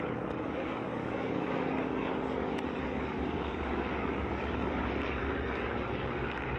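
Piston engines and propellers of a formation of four vintage biplanes flying past, a steady drone whose low rumble grows stronger about halfway through.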